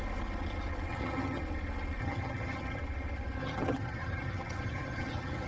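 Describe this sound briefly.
Can-Am ATV engine running at low trail speed, its pitch rising and falling gently as the throttle is worked over rough ground, with a few faint clicks.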